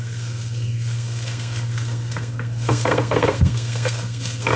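A short giggle about three seconds in, followed at once by a single sharp thud, the loudest sound, over a steady low hum.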